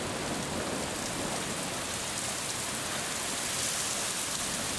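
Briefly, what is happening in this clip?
Heavy rain pouring steadily onto a concrete driveway and lawn in a thunderstorm.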